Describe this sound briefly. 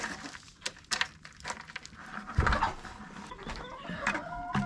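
Domestic chickens clucking.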